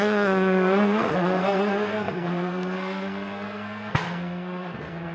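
Citroën Xsara WRC's turbocharged four-cylinder engine revving hard through a hairpin, its pitch swinging up and down. It then pulls away through gear changes into a steady, slowly fading note, with a single sharp crack about four seconds in.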